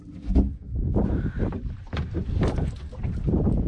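Wind buffeting the microphone aboard a small open skiff, with knocks and thumps against the boat's hull; the loudest is a low thump about half a second in.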